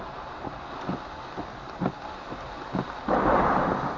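Wind-driven rain and gusting wind beating on a car, heard from inside the cabin, with light knocks about twice a second. About three seconds in a louder rush of wind and rain lasts about a second.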